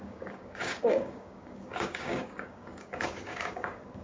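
Soft handling noises: a few small clicks and taps as children work small plastic toys and a tool in slime on a tabletop.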